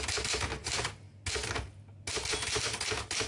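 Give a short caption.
1958 Adler Special manual typewriter being typed on: a fast, steady run of key strikes, the typebars hitting the paper on the platen, broken by several short pauses.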